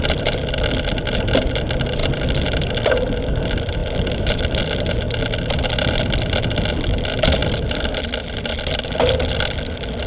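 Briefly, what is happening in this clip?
A cyclocross bike ridden fast over rough ground, heard through a camera mounted on the bike: a steady rolling rumble of tyres and drivetrain with scattered knocks and rattles over bumps.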